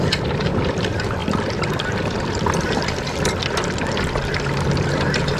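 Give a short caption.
Breaded bluegill frying in a basket in a pot of hot oil.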